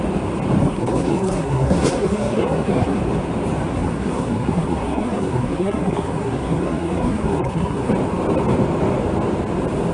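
Osaka Metro 66 series electric commuter train running, heard from inside the car: a steady rumble of wheels on rail and car body, with no distinct rhythm or squeal standing out, as it runs into a station.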